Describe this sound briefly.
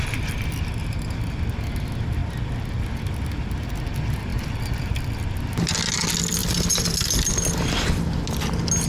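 Steady wind rumble on the microphone, with clicks and rustling from a baitcasting reel and fishing line being handled.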